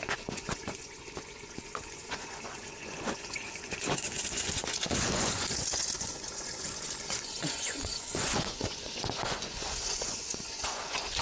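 Chicken curry sizzling in a steaming metal pot while a ladle stirs and scrapes through it, with irregular clicks and scrapes. The spices, meat masala, have just gone in.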